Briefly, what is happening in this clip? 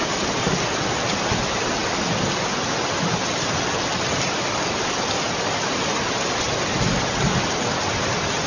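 Steady, heavy rain falling, an even hiss throughout, with a low rumble swelling up several times.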